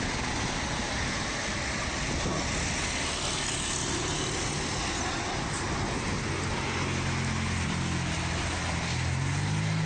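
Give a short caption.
Road traffic passing on a multi-lane highway, with a steady noise of engines and tyres.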